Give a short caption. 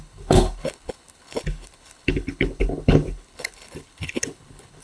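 LEGO bricks and Technic parts being handled, pulled apart and pressed together: irregular clusters of small plastic clicks and rattles with short pauses between.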